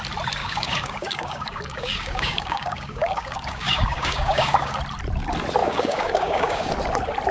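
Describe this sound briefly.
River water sloshing and trickling around a wading angler's body, with a few small clicks and knocks.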